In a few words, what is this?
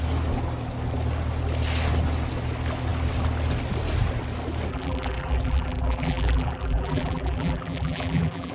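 outboard motor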